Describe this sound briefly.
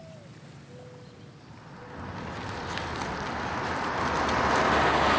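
A car driving up.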